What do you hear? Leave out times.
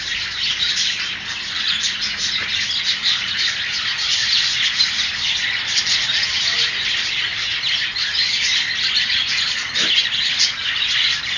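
A flock of budgerigars chattering in an aviary.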